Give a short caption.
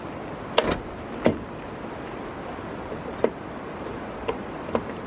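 Sharp clicks and snaps from a hand tool worked on a solar panel's mounting.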